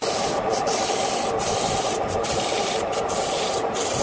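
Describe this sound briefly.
Sandpaper rubbing against a ribbed wooden vase as it spins on a wood lathe: a steady rasping scratch that breaks off briefly many times. Beneath it runs the lathe's steady hum.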